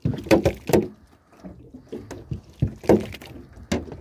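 About four sharp knocks and taps on an aluminium boat hull while a caught corvina is handled and unhooked; the loudest knock comes about three seconds in.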